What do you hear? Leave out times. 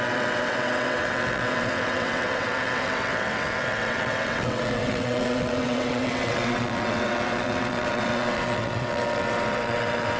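Piaggio Ciao moped's small two-stroke single-cylinder engine running at a steady high pitch at full speed.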